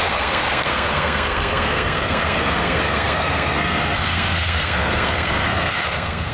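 Oxyacetylene cutting torch flame hissing steadily against a steel plate. A sharp click about half a second in, and a short louder rush about five and a half seconds in as the cut starts throwing sparks.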